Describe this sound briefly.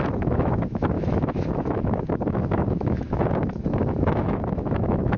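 Wind buffeting the microphone: a steady, loud low rumble.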